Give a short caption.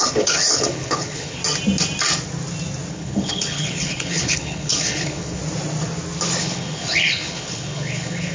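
Cumin seeds spluttering in hot oil in a wok, with a steel spatula scraping and clinking against the pan.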